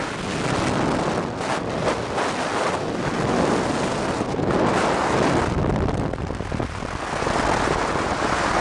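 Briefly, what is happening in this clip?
Road noise from a vehicle in motion: tyres running on asphalt, with wind rushing over the microphone. A steady, loud roar that dips briefly a couple of times.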